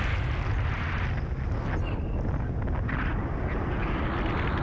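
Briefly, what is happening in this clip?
Wind rushing over an action camera's microphone in flight: a loud, steady rumble and hiss that swells and dips.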